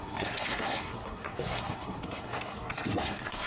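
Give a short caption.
Water splashing in irregular bursts as a hooked brown trout struggles at the surface in the shallows at the bank and is taken in hand.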